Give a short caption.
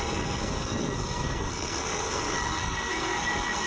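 Vickers VC10 jetliner's rear-mounted Rolls-Royce Conway jet engines running steadily as it taxis: a loud, even jet whine made of several held high tones over a rumble.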